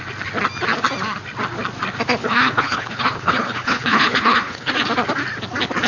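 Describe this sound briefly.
A flock of domestic ducks, mostly Pekins, quacking without a break, with many calls overlapping.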